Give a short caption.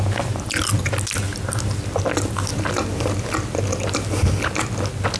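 Close-miked eating of steamed momos dipped in chili chutney.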